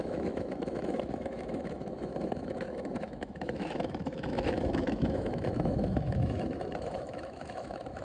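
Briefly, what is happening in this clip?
Small hard wheels of a kick scooter rolling over hexagonal paver stones, a continuous rumbling scrape that swells and eases with speed.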